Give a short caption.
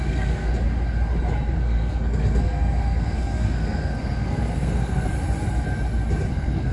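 Running sound inside a JR East E217 series Green Car travelling at speed: a steady rumble of wheels on rail with a thin steady whine above it.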